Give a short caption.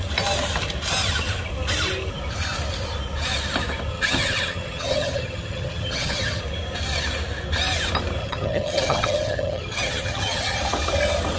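Huina radio-controlled model excavators running: small electric motors and gearboxes whining and rattling as they drive their tracks over the bricks and work their arms. The whine wavers up and down in pitch.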